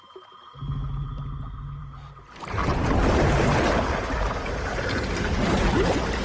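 A low rumble starts about a second in. From about three seconds in it gives way to a loud, sustained rush of water pouring and splashing as a giant moss-covered toad-like creature heaves itself up out of a pond.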